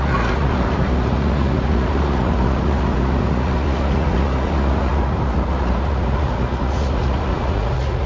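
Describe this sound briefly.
Motorcycle engine running steadily while riding along a street, with a continuous low rumble.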